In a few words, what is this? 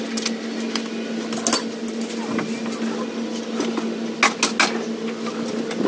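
hand tools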